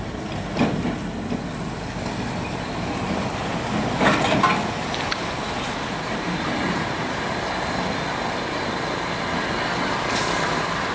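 Loaded Hino diesel logging truck approaching slowly on a dirt road, its engine running and growing gradually louder, with motorcycle traffic passing. A brief hiss comes near the end.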